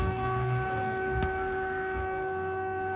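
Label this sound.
vehicle horn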